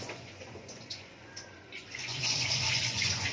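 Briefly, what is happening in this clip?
Tap water running and splashing in several bursts.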